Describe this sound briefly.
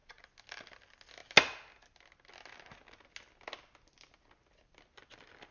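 Thin clear plastic packaging bags being pulled open and handled: irregular crinkling and tearing rustles.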